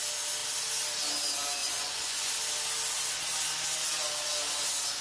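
Handheld angle grinder grinding the steel of a car hood hinge, throwing sparks: a steady rasping grind with a faint high whine.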